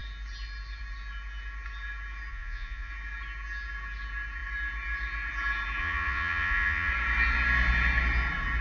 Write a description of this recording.
2 x 1500litre rain water harvesting tanks, one hydrophone in each, house sparrows, vehicles drive past on the lane. Stereo pair Jez Riley French hydrophones + SoundDevicesMixPre3